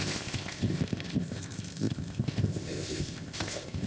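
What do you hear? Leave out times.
Wind buffeting the microphone over water sloshing against a small boat's hull.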